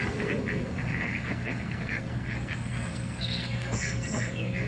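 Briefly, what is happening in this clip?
Mallard ducks quacking and chattering softly, with many short low calls in quick succession.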